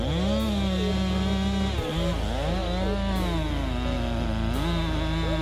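Chainsaw cutting into the trunk of a large standing tree to fell it, its engine pitch dipping and climbing back again and again as the bar loads up in the wood.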